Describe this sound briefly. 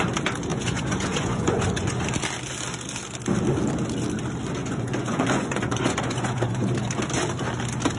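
Twin-shaft industrial shredder running, its interlocking toothed rotors crunching and cracking plastic scrap fed into them, with a steady low motor hum underneath.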